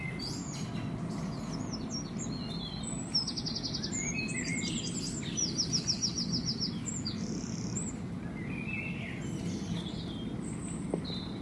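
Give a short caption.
Birdsong of several small birds: scattered short chirps and fast, high trilled phrases, with the same trill returning a few times, over a low steady background noise.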